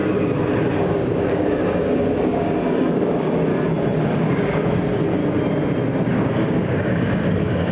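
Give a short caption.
Jet noise from a McDonnell Douglas MD-88 airliner's rear-mounted Pratt & Whitney JT8D turbofans, loud and steady, as the jet lands and rolls along the runway.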